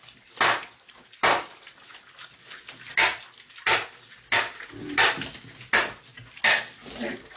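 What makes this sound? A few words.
pig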